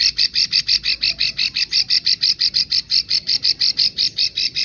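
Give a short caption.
A female plain prinia (prenjak sawah) giving its long 'ngekrek' call.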